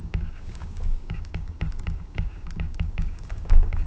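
Stylus tip tapping and sliding on a tablet's glass screen during handwriting: a run of irregular light clicks over a low rumble, with a low thump near the end.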